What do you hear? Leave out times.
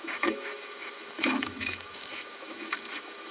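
Scattered small clicks and taps from handling a headphone jack and its fine wires at a soldering bench.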